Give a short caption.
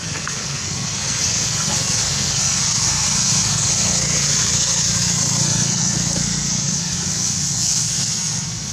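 Steady background road traffic.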